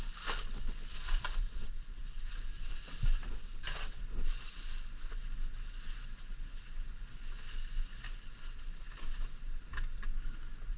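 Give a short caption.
Plastic bag crinkling and rustling as it is handled, mixed with irregular knocks and scrapes, over a steady low hum.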